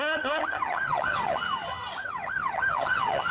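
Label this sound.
siren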